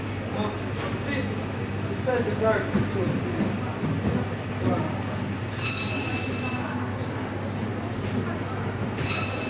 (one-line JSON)
{"title": "Baltijaam meat market sounds 2, Tallinn", "date": "2011-04-19 14:30:00", "description": "sounds of the Baltijaam meat market", "latitude": "59.44", "longitude": "24.73", "altitude": "18", "timezone": "Europe/Tallinn"}